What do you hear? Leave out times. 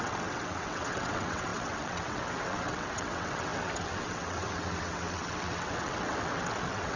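Heavy tropical rain pouring steadily, a constant dense hiss of rain falling on a wet road.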